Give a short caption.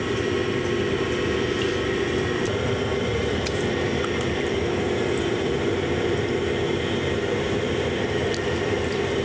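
Electric potter's wheel running at a steady hum, with wet clay and water squelching under the potter's hands and sponge as a pot is thrown.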